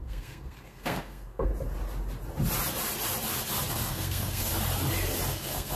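Paper towel rubbed and wiped back and forth over a tabletop, a steady rough swishing that starts a little before halfway, after a couple of light knocks from handling things on the table.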